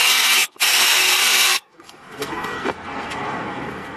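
Handheld power tool run in two short bursts, the second about a second long, each cutting off sharply, spinning out the clutch pressure-plate bolts. A single light knock follows about three seconds in.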